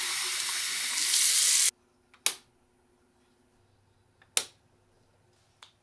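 Tap water running from a washbasin faucet into a cup for about two seconds, getting louder as the cup fills, then shut off. Then a wall light switch clicks twice, about two seconds apart, and a fainter click of a TV remote button follows near the end.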